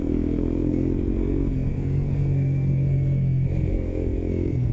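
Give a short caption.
Suzuki GSX-R125's single-cylinder four-stroke engine, fitted with an aftermarket exhaust, pulling on the move. Its pitch climbs and falls through the bends, with several abrupt drops at gear changes.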